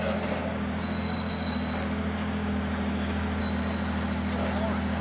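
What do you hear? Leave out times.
Modified Jeep Wrangler YJ rock crawler's engine running steadily at low revs, with no revving.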